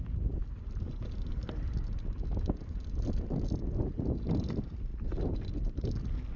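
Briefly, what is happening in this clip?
Dartmoor Primal 29er hardtail mountain bike riding fast down a dry dirt trail: steady tyre rumble over the ground with frequent rattles and knocks from the bike, and wind buffeting the microphone.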